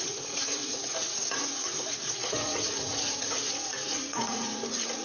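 Thick ground onion-and-tomato masala paste sizzling in ghee in a kadai, with a spatula stirring and scraping it across the pan. This is the paste being fried down until it dries and the ghee separates. Under it run a few steady tones that shift every second or two.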